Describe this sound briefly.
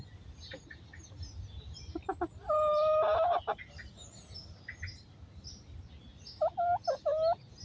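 Bantam chickens clucking now and then.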